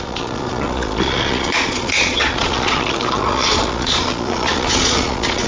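King crab leg shells cracking and plastic seafood-boil bags crinkling under gloved hands, with sharp clicks and crackles scattered through.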